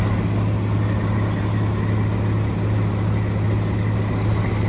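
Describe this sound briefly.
Detroit Diesel Series 60 11.1-litre inline-six diesel in a 1991 Volvo road tractor, running at low, steady revs as the truck creeps along.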